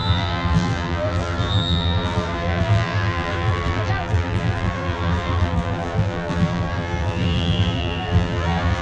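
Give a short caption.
Echoing sports-hall din from several volleyball matches at once: the ball being hit and bouncing on hard court floors, players calling and voices in the background, with a few short high squeaks.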